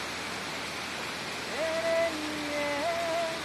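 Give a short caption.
Steady rush of river water spilling over a low weir.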